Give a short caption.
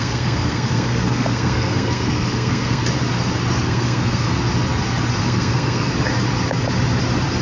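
Steady low mechanical hum of shop equipment running, with a few light metallic clicks as small parts are handled and picked at on a high-pressure oil rail.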